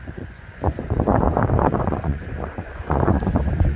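Gusty wind of about 25 to 30 mph buffeting the microphone: a low rumble that swells and dips with the gusts.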